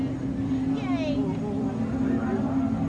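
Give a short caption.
A steady, loud low drone, typical of a scare zone's ominous ambient soundtrack played over loudspeakers.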